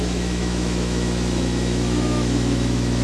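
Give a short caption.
Steady low hum and hiss of an old television recording, with faint Formula One car engines from the circuit underneath.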